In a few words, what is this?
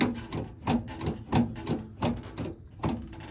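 clacks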